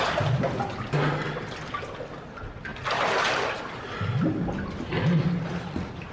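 Water splashing and sloshing in about four bursts as a cave diver in a drysuit moves about in chest-deep water.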